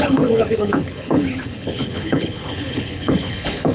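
A curved cleaver chopping fish on a wooden log chopping block: about six sharp chops, roughly one a second.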